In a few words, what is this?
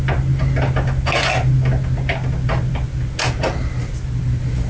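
screwdriver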